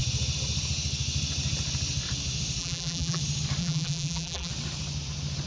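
A steady high-pitched hiss with a low hum beneath it, and a few faint soft ticks.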